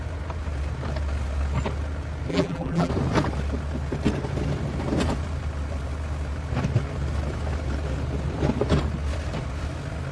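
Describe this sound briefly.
Backhoe loader's diesel engine running steadily.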